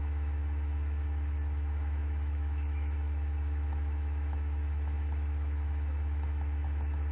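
Steady low electrical mains hum from the recording chain, loud and unchanging, with a few faint ticks.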